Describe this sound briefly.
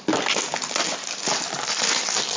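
Cellophane shrink-wrap crinkling and tearing as it comes off a box of trading cards, with paper packs and card stock being handled.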